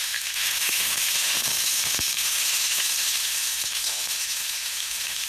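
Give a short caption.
Marinated salmon fillets shallow-frying in hot oil in a cast-iron skillet: a steady crackling sizzle.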